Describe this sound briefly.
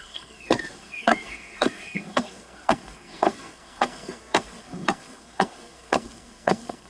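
Hatchet hewing a wooden paddle blank.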